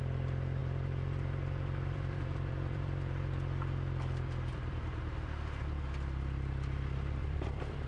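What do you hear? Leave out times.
Subaru WRX STI's turbocharged flat-four engine running at low, steady revs on a slow drive, heard from inside the cabin.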